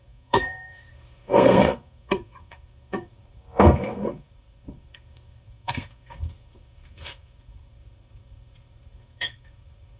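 A metal spoon clinking and scraping on a ceramic plate of ice cream, in a few separate clicks: one near the start rings briefly, a louder knock comes about three and a half seconds in, and a sharp ringing clink comes near the end.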